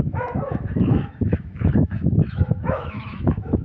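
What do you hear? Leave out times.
A dog barking repeatedly.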